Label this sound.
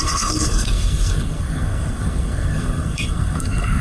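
cooking utensil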